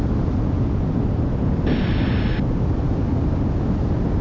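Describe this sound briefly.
Steady cabin drone of a Diamond DA62's twin Austro AE330 turbo-diesel engines in cruise flight.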